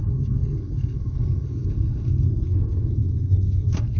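Steady low rumble of a car on the move, heard from inside the cabin: road and engine noise, with a short click near the end.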